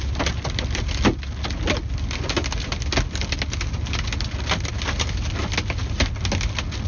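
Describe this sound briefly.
Hail and rain pelting the windshield and cab of a moving semi-truck: a dense, irregular patter of sharp hits over the steady low drone of the truck on the road.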